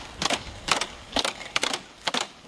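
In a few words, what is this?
plastic costume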